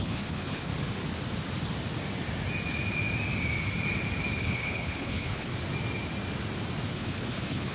Soundscapes > Nature
Distant Birds
Birds singing in the distant canopy of Prairie Creek Redwoods State Park in California. Early October.